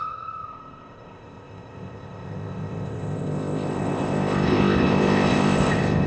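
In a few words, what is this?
train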